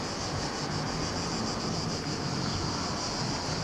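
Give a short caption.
A chorus of cicadas buzzing in one steady, high-pitched drone, over a low rumbling background noise.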